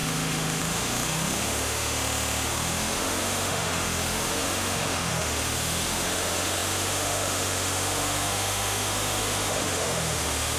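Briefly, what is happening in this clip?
Small open-exhaust engine running on a gasoline-nitro mixture syringed into its intake.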